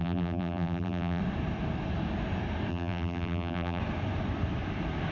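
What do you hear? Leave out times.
Boeing 737-800's CFM56 jet engines running loud and steady at high power as the airliner rolls down the runway, slowly fading as it draws away.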